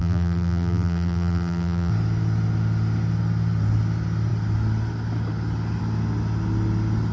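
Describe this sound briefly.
The 125B excavator's diesel engine running steadily as the machine digs.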